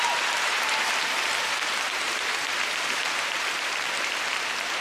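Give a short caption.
Large arena crowd applauding, the applause slowly fading.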